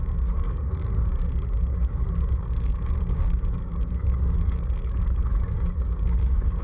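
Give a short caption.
Loud, steady rumble of a dog scooter rolling fast over a gravel road, with wind buffeting the microphone.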